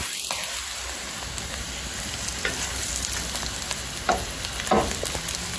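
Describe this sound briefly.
Quesabirrias sizzling as they fry in a nonstick pan, with a spatula knocking against the pan a few times.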